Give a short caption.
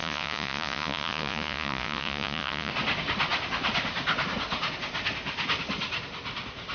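NSW 59 class 2-8-2 steam locomotive 5910 working a long passenger train, its exhaust and rolling carriages fading as it draws away.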